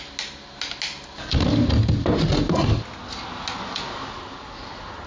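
Sharp plastic clicks from a Makita cordless tool and its battery being handled. About one and a half seconds in comes a burst of heavy bumping and rumbling lasting a second or so, then only a faint steady background noise.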